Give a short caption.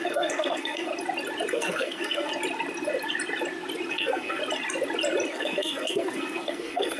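Small rocky stream running and gurgling, with hands splashing and sloshing in the shallow water between the rocks, giving many small irregular splashes.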